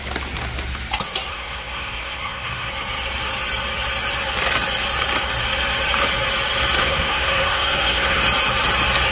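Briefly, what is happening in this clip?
Nylon vacuum bag crinkling and crackling as it is handled around aluminium cylinders, over a steady low hum.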